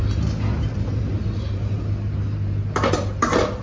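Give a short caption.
Metal spatula scraping and clinking against a steel wok and a stainless steel bowl while scooping cooked minced beef across.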